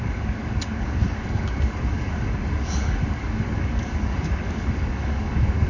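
Steady low rumble of a car's cabin with a faint even hiss, and a small click about a second in.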